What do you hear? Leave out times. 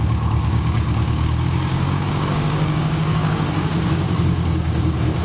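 Lancair 360 homebuilt racing plane making a fast pass.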